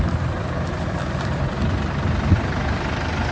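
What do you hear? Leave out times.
Ice cream vans driving slowly past one after another.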